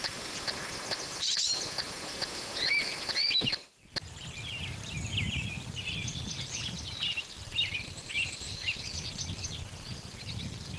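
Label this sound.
hawk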